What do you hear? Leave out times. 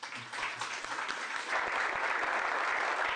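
Audience clapping.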